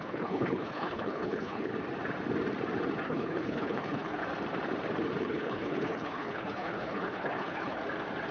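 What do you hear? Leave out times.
Steady rumble of wind on the microphone over the drone of a river launch's engine, heard from aboard a moving vessel.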